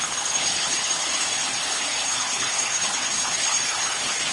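Crane truck running steadily, its engine and crane hydraulics making an even mechanical noise with a thin high whine on top. A short knock comes near the end.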